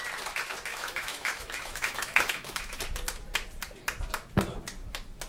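Audience applauding, the clapping thinning out to scattered single claps over the last few seconds.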